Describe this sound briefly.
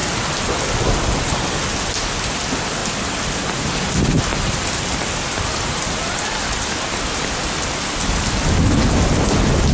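Steady rain falling on an umbrella.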